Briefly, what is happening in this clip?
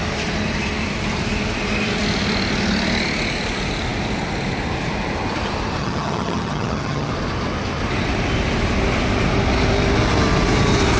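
Highway traffic going past: trucks, cars and a motorcycle, a steady engine and tyre rumble that swells as each heavy vehicle passes.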